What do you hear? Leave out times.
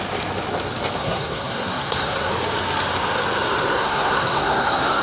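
Small live steam garden-railway locomotive running past, with steam hissing and its wheels and running gear clicking on the track.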